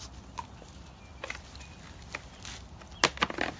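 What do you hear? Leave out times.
A puppy moving about on a hard floor: sparse light clicks and taps of its paws.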